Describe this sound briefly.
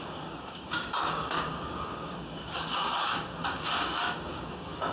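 Trowel scraping mortar across the back of a ceramic subway tile, a few short faint scrapes and rubs.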